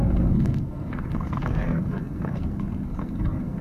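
Engine and road noise of a moving car heard from inside the cabin: a steady low rumble, louder for about the first second and then easing off.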